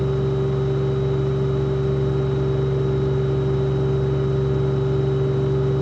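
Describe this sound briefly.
Steady electrical hum made of a few fixed tones, a low one, a stronger mid one and a faint high whine, with no change in pitch or level.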